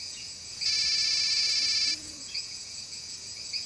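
Night insects chirping steadily in a high register, with one louder, even trill lasting about a second, starting about half a second in.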